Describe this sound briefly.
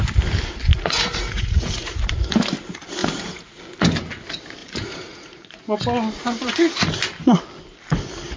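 Footsteps scuffing over dry, rocky ground and brush.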